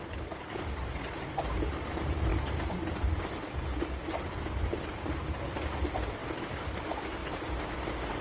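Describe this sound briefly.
Steady rain falling on a window pane, a continuous patter with scattered single drops ticking on the glass.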